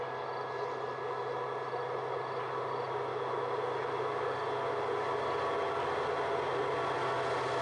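HŽ series 2044 diesel locomotive running under power as it approaches hauling a freight train, its engine drone growing steadily louder, with the rumble of the wagons behind.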